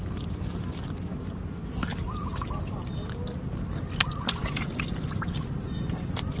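Catfish splashing and thrashing in shallow muddy water, with several sharp slaps and splashes over a steady low background.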